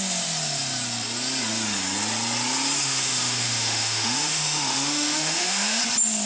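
Off-road competition buggy's engine revving hard, its pitch climbing and dropping again several times as the buggy fights to climb out of a mud pit.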